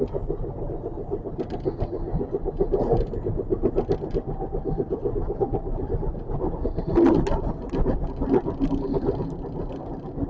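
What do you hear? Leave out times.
JR West 521 series electric train running, heard from on board: a steady rumble with a motor hum, and frequent clicks and knocks from the wheels on the track.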